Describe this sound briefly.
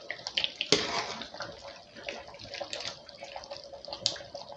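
Soup being ladled from a metal pot into a bowl: thick liquid slopping and pouring, with scattered clinks and scrapes of the metal ladle against the pot and bowl, over a faint steady hum.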